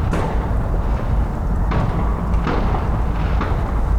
Soundscapes > Urban
Bonfire Night United Kingdom 2025
Ten minutes of fireworks during Bonfire Night on an urban street in the United Kingdom.
bonfire, firecrackers, fawkes, explosion, bang, bangs, field-recording, united, kingdom, boom, huge, night, rockets, fire-works